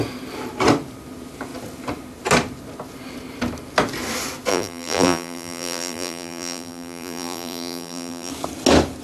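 Knocks and clatter of a retractable soft top's metal frame being set and pressed onto a truck cab roof: about half a dozen separate knocks, the loudest near the end.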